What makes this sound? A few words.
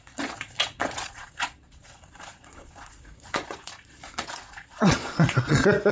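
slime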